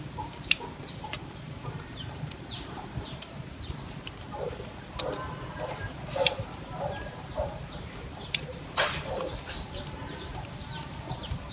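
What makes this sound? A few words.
pruning shears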